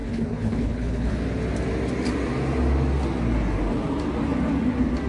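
Deep, steady rumble of a motor vehicle's engine running close by, swelling about two and a half seconds in.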